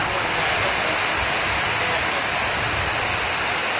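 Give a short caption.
Steady, even rushing noise throughout.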